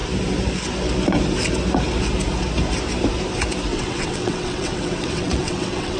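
Slices of bread being torn apart by hand and the pieces dropped into a bowl, with faint crackles of crust. Two sharp knocks come about a second in.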